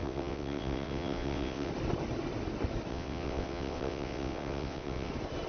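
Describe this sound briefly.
Steady engine drone and road noise heard from inside a bus cabin while it is driven.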